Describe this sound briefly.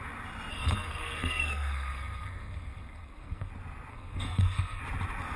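Steady noise of wind and passing highway traffic on a bridge, heard through a helmet-mounted camera, with several sharp clicks and knocks as a jumper handles his gear against the metal railing.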